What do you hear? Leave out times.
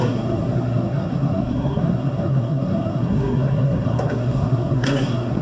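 Steady low machine hum.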